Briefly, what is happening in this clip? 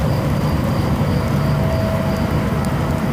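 Outdoor night ambience: a low, steady rumble with a faint, steady, high-pitched insect trill above it.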